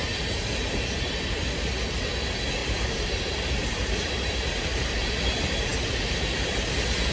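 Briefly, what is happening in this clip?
Loaded open-top hopper cars of a rock train rolling past: a steady rumble of steel wheels on rail, with a regular clickety-clack over the rail joints.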